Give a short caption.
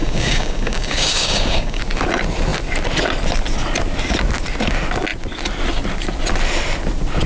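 Handling noise from an UPPAbaby Mesa infant car seat base and the car's seatbelt.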